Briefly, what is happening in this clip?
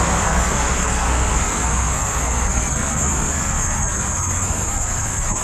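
Steady high-pitched buzz of an insect chorus, with an even low rumble beneath it.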